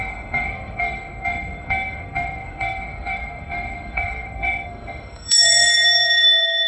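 Railway level-crossing warning bell ringing at about two strokes a second over a low rumble. Near the end, one loud bright chime rings out and slowly fades.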